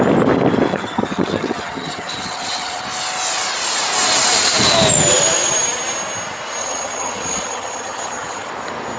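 The 70 mm electric ducted fan of a SAPAC Hawk RC jet model on a 6S battery whines as the jet flies past overhead. The high whine swells to its loudest about four and a half seconds in and drops in pitch as the jet passes, then fades.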